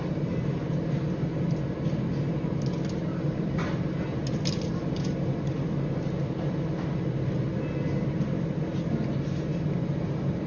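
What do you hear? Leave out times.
Steady low mechanical hum, with a few faint taps and clicks.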